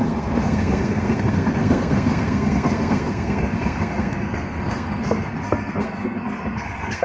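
Red-and-grey LHB passenger coaches of an Indian Railways AC express rolling past: a steady rumble of wheels on rail. In the second half the rumble eases off slightly and the clickety-clack of individual wheel clicks stands out more.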